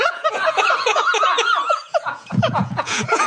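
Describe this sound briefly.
Men laughing in a run of snickers and chuckles.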